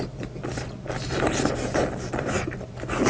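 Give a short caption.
Biting into and chewing a barbecued chicken drumstick: a string of short chewing noises.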